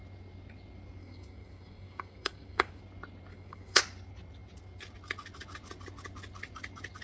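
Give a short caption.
A few sharp knocks of a spice jar handled on the table.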